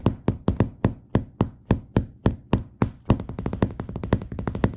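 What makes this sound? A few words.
stick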